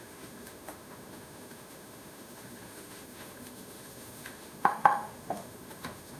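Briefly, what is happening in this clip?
Plastic spatula scraping and stirring egg and masala in a non-stick pan.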